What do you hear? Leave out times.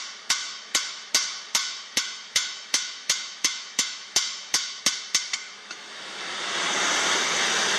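A gas torch roars steadily while heating rivets.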